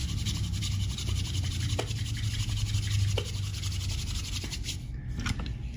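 A pair of hands rubbed briskly together, skin on skin, in a rapid steady back-and-forth that stops about four and a half seconds in. The friction is meant to warm the hands.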